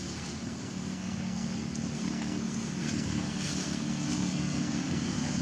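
A motor engine running with a steady low drone, growing a little louder about one and a half seconds in.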